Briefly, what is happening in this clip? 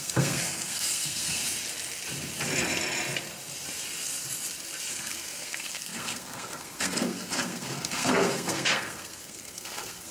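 Beef roast sizzling on the steel mesh grate of a wood-fired Santa Maria grill while it is turned with tongs, with scrapes and knocks of the tongs and meat on the grate.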